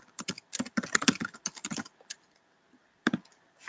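Typing on a computer keyboard: a quick run of keystrokes for about two seconds, then a pause and two more single clicks near the end.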